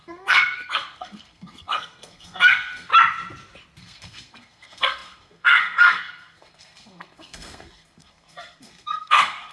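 A dog barking repeatedly: single barks and quick pairs with pauses between them, and a quiet spell of a couple of seconds past the middle before three more barks near the end.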